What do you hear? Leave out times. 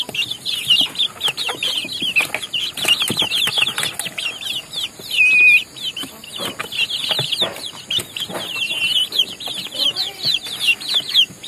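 Young native (nadan) chickens peeping and chirping non-stop in quick, high-pitched calls, with a few longer falling calls.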